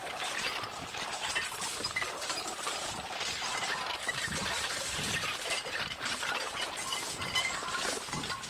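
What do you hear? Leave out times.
Experimental noise and musique concrète track: a dense, continuous texture of crackling, clattering and clinking, with a few heavier low thuds rising through it.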